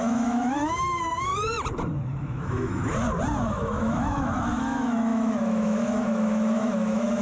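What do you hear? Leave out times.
A 5-inch FPV quadcopter's brushless motors (T-Motor F60 Pro IV, 1750 kV) whining steadily, heard from the onboard camera.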